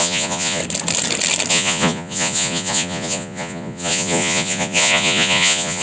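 A crinkly plastic wrapper being squeezed, twisted and pulled at by hand: a dense crackling with a couple of brief pauses, the wrapper too tough to tear open.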